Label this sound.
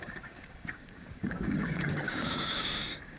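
scuba regulator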